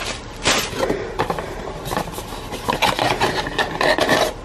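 Small cardboard product boxes being handled: scattered taps and scrapes, then a quick run of clicks and rustles in the last second and a half.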